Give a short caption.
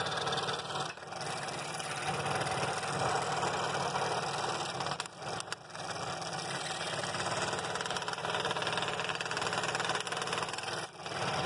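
Scroll saw running, its blade cutting through 3/4-inch walnut in a steady drone.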